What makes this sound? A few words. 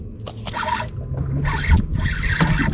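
water lapping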